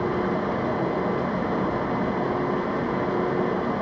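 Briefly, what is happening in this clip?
Metalworking machine tool running steadily, a continuous drone with a hum that pulses at a regular beat.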